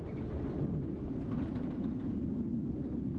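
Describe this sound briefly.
Truck driving on a gravel road: a loud, steady rumble of engine and tyres on gravel.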